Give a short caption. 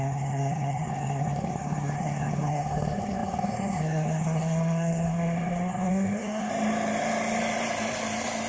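Diesel pickup truck engine running hard under full load while pulling a weight-transfer sled.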